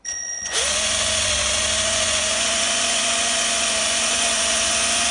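Electric drill whining up to speed about half a second in, then running steadily as it drills out a seized aluminium bolt.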